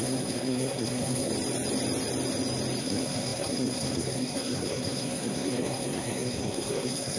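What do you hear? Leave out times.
Lockheed C-130 Hercules turboprop engines running steadily: an even propeller drone with a thin high whine above it, holding the same pitch throughout.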